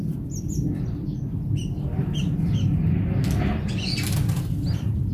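Small songbirds chirping in short scattered calls, with a quick flurry of wingbeats a little past the middle as a bird flies in or off. A steady low rumble runs underneath.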